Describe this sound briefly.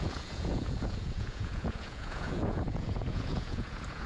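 Mountain bike descending a dirt trail at speed: heavy wind rumble on the microphone over tyre roar, with frequent small clatters from the bike rattling over bumps.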